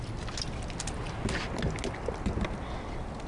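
A string of sharp knocks and slaps, loudest right at the end: a freshly landed Spanish mackerel flopping on a plastic cooler lid.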